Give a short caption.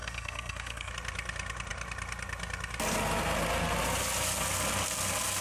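Tractor engine running while driving a towed flail mulcher that chops down tobacco plants.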